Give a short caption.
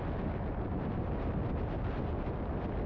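Steady rushing wind noise and road rumble on a microphone riding along on a moving electric moped. The noise stays even throughout.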